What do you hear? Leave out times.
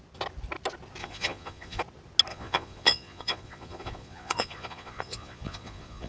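Wrench clicking and clinking on the rear axle nut of a Honda XR150L motorcycle as the axle is worked loose for removal.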